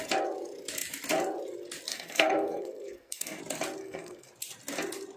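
Mountain bike drivetrain running with the rear wheel spinning: a KMC 12-speed chain over a Ztto cassette and Shimano SLX rear derailleur, whirring and ticking in surges about once a second as the cranks are turned. The chain runs smoothly, with no chain drop, and is quiet apart from the normal drivetrain noise.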